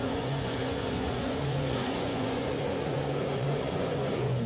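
A four-wheel-drive's engine working hard as it climbs a dirt track, the revs rising and falling, then dropping away near the end.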